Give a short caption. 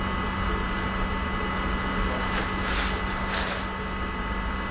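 Steady electric hum and whine of bakery machinery around a baumkuchen spit, with scattered light clicks and knocks.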